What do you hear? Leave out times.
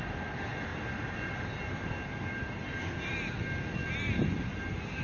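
Double-stacked container freight train rolling past at a steady speed: a continuous rumble of wagon wheels on the rails, with a faint steady high-pitched tone above it and wind buffeting the microphone.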